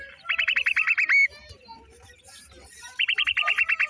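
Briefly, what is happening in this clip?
Grey francolins calling.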